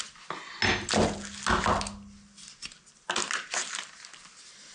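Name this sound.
hammer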